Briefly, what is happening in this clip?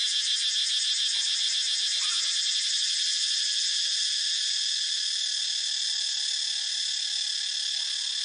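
Cicada singing close by.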